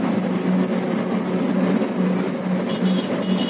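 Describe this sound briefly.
Steady engine and road drone heard from inside a moving vehicle's cab.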